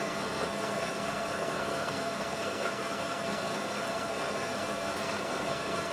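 Large lathe taking a continuous turning cut on the outside of a metal sleeve, the cutting tip peeling off hot chips with a steady singing tone over the machine's running noise. The even tone is the sign that the spinning workpiece is running balanced.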